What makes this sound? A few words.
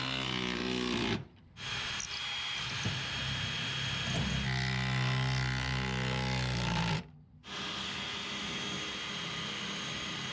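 drill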